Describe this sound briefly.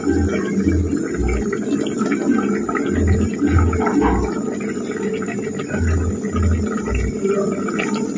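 Egg, potato and bok choy curry simmering in an aluminium pot: a steady watery bubbling hiss.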